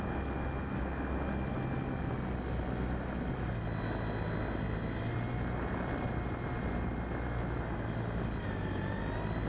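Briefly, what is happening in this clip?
A radio-controlled model airplane's motor and propeller, heard from a camera on board: a steady whine that steps up and down in pitch as the throttle changes, over heavy wind rush.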